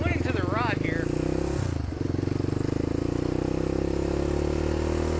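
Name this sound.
ATV engine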